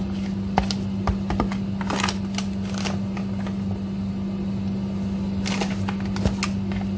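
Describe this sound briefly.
Metal spoon stirring dough in a plastic mixing bowl, with scattered clicks and scrapes and a few brief swishes. A steady low hum runs underneath.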